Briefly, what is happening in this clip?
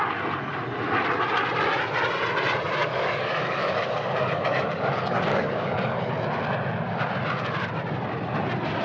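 Red Arrows BAE Hawk T1 jets flying past with a loud, steady jet roar.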